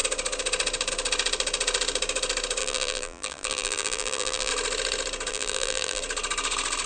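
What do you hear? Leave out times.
Heavy-duty negative rake scraper cutting the outside of a natural-edge bowl spinning on a wood lathe: a fast, even chatter as the tool bounces over a ridge in the wood.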